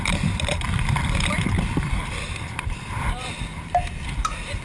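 Wind rumbling on the camera microphone, with clicks and rustles from gear being handled close by and snatches of faint voices.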